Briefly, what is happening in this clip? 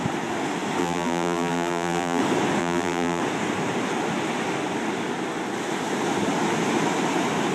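Small ocean waves breaking and washing up over a sandy shore: a steady rushing wash that swells and eases slowly as each wave comes in.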